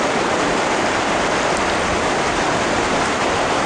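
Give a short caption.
River water rushing steadily over rocky riffles, a constant, even rush of flowing water.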